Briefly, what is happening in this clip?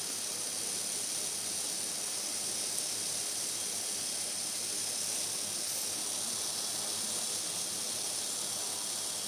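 Steady hiss of background room noise.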